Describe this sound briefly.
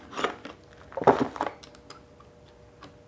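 Clear plastic packaging of a set of T-handle hex keys crinkling in several irregular bursts as the keys are handled and pulled out.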